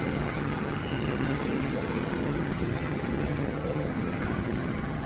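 Wind buffeting the microphone over a steady rumble of road traffic, with motorbikes and cars passing on the wet expressway.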